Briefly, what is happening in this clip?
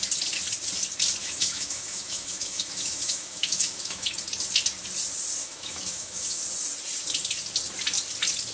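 Kitchen tap running into a stainless steel sink, with the stream splashing over a Japanese sweet potato as it is scrubbed by hand to wash off mud.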